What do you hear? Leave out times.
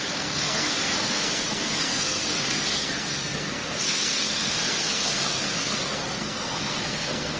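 CNC router spindle running with a long end-mill bit, milling a styrofoam block: a steady hiss with a low hum underneath.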